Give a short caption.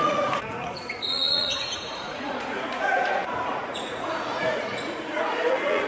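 Basketball game sounds echoing in a gym: a ball bouncing on the hardwood court, with indistinct voices of players and spectators throughout.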